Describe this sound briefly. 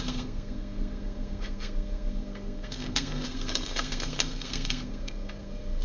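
Stick arc welding on steel.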